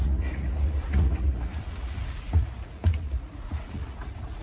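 Handling noise from a portable goal being assembled: light knocks and rustling of its poles and net, with two low thumps about two and a half and three seconds in.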